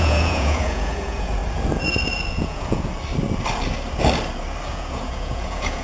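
Peterbilt Wayne Curbtender garbage truck's diesel engine running as the truck pulls ahead, with a whine that fades away about half a second in. A brief high squeal comes about one and a half seconds in. Several knocks and clanks follow as the automated side arm grabs and tips a cart.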